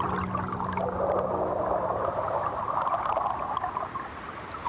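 Seawater and sand heard through hydrophones: a dense crackling and gurgling with scattered clicks and a faint low steady hum underneath. Right at the end it gives way to the hiss of surf.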